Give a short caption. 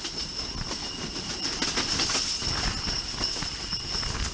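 Pakistan Railways Subak Raftar rail car running at speed, heard from a window of the car.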